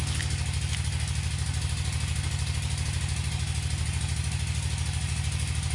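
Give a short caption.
Motor pump engine running with a steady low drone.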